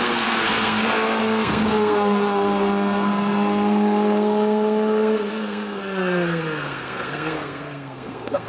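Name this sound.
race car engine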